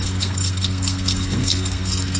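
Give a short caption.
Walking with a handheld camera on a concrete sidewalk: light, irregular clicks and taps from footsteps and camera handling over a steady low hum.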